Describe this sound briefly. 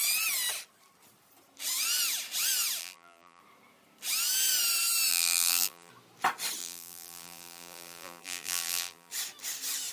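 Corded electric drill boring a concealed-hinge cup hole into an MDF cabinet door with a hinge-boring bit, its motor whine rising and falling in pitch as the bit cuts under load.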